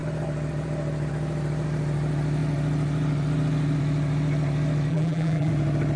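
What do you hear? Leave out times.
Yamaha MT-10's crossplane inline-four idling at about 1,500 rpm through an SC-Project titanium-and-carbon slip-on exhaust.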